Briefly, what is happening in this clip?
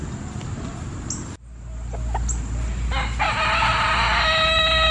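Backyard chickens.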